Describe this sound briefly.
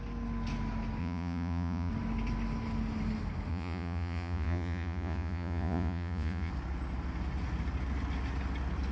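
Heavy diesel construction machinery running with a deep, steady engine rumble.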